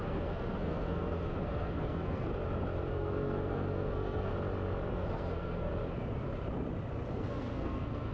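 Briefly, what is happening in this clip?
Small quadcopter drone's propellers buzzing in flight, a steady multi-tone drone whose pitch shifts now and then as the motors change speed.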